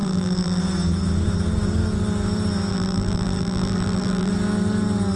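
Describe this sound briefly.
FPV multirotor drone's electric motors and propellers buzzing steadily, heard from the camera on board, with a steady high whine above and the pitch wavering slightly as the throttle changes.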